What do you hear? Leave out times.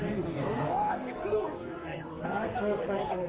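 Indistinct chatter of several people talking at once, steady throughout with no single voice clear.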